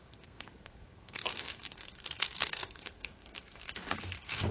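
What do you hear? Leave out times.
Crinkling and rustling of packaging being handled close to the microphone, in three stretches.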